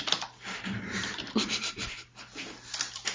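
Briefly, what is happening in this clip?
Typing on a computer keyboard: irregular clicks of keys being pressed.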